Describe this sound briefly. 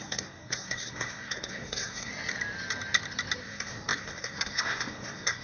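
Small RC toy helicopter with its rotors turning, giving a rapid, irregular run of light clicks as the blades knock against a wooden ruler held in their path.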